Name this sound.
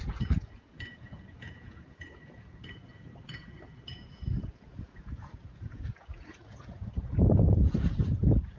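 wind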